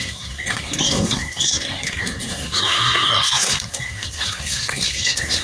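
A goat bleats once, a single call under a second long about two and a half seconds in, rising and then falling in pitch.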